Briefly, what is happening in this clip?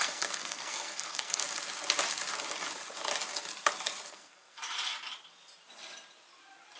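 Hand-cranked metal meat grinder crushing hazelnuts: a dense, crackling grind with sharp clicks.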